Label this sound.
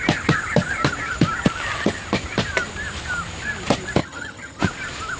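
clicks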